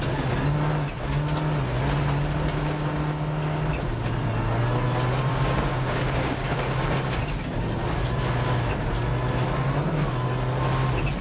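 Rally car engine running hard, heard inside the cabin, its pitch stepping up and down several times with gear changes and lifts of the throttle. Loose gravel ticks and clatters against the car's underside throughout.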